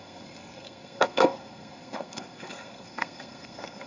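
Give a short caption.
Irregular clinks and clicks of small metal hand tools and wire-rope clamp parts being handled and set down on a wooden board while a steel winch cable is worked through a hook.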